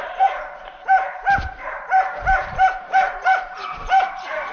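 A pack of deer-hunting hounds baying: a continuous chorus of several dogs. Through the middle one nearer hound gives short, evenly repeated barks, about three a second.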